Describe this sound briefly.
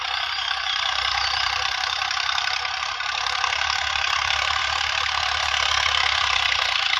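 Tractor engine running steadily while it pulls an implement across a tilled field, slowly growing a little louder.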